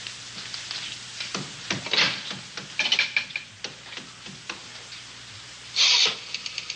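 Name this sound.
hammer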